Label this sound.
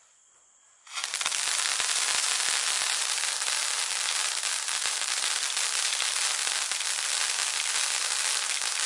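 firework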